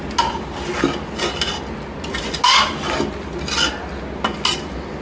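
A metal spoon scraping and clinking against the sides of a pressure cooker as potato and cauliflower pieces are stirred into the masala. The strokes come irregularly, with the loudest scrape about two and a half seconds in.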